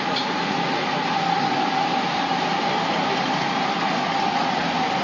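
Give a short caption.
Go-kart engines running as several karts lap the track: a steady, loud engine drone holding one high note, over a dense hiss.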